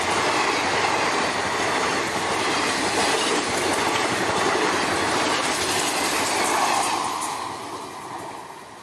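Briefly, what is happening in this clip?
A twin ALCO diesel–hauled express train passing at speed.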